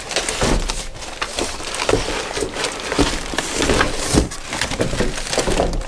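A cardboard box being slid off a plastic-wrapped radio: cardboard scraping and creaking against the crinkling plastic wrap, with many small knocks and clicks.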